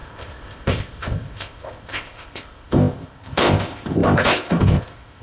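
Demolition work: a few heavy knocks, then a burst of crashing and clattering like debris being smashed and thrown, and another hard bang near the end.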